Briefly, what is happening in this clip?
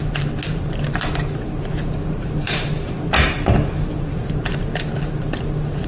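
A tarot deck being shuffled by hand.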